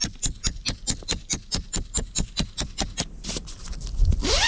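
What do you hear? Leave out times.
Tent pitching in snow.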